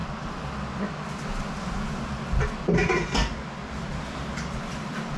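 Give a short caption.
Shredded cabbage being handled into a stoneware fermentation crock.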